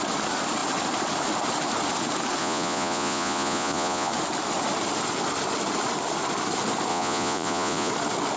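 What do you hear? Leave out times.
A strong jet of water gushing steadily from a pipe outlet and splashing onto the ground, running without a break.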